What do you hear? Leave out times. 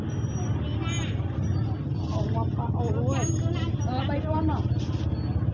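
Several people talking at a busy market stall, their voices coming and going over a steady low rumble.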